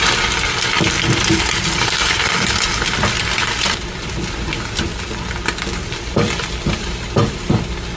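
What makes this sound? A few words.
frying egg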